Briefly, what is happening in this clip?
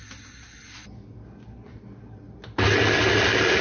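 A few knocks and clatters as ingredients go into a plastic mini-chopper bowl.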